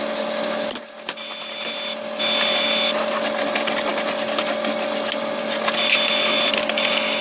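Brother DCP-T710W ink-tank printer running its initial print-head cleaning cycle: a steady mechanical hum with short higher whines that come and go. A few sharp plastic clicks and knocks come from the paper tray as it is loaded and slid back in.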